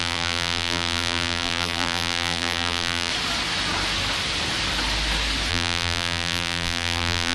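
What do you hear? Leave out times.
Steady, even hiss of water.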